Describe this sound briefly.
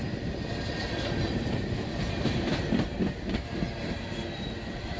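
CSX freight train's open-top freight cars rolling past at close range: a steady rumble of steel wheels on rail, with clacks over rail joints.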